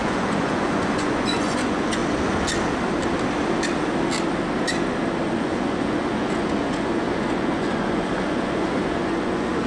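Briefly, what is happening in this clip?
Bauer GB 50 low-headroom hydraulic grab rig running steadily with a constant drone.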